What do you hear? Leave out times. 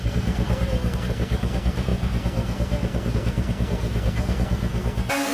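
Rally car engine idling with a fast, lumpy pulsing beat. After a sudden cut, rally cars accelerate hard away on the road.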